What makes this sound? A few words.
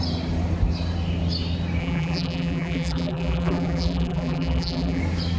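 bird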